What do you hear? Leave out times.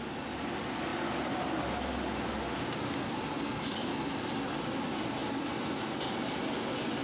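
Wok cooking: a gas burner's steady roar.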